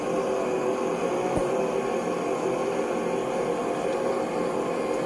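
Electric stand mixer running steadily, its motor humming evenly as it beats the mousse mixture in the stainless steel bowl, with one small click about one and a half seconds in.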